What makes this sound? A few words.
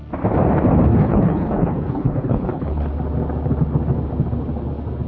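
thunder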